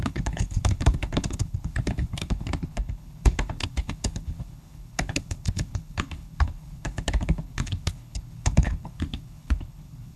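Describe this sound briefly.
Typing on a computer keyboard: irregular runs of quick key clicks, broken by short pauses.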